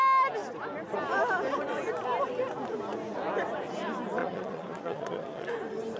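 Spectators chattering, many voices overlapping, after one loud, drawn-out yell in the first half-second.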